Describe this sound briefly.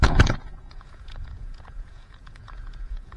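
Water splashing and lapping around a stand-up paddleboard as it is paddled.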